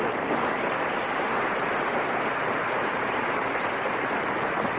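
Studio audience applauding, a steady even clapping that starts suddenly and holds at the same level.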